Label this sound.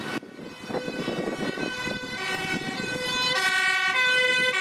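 siren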